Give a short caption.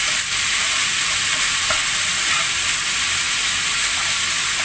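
Minced beef and onion frying with a steady sizzle while a utensil stirs and breaks up the mince so it isn't lumpy. Occasional sharp clicks come from the utensil against the pan.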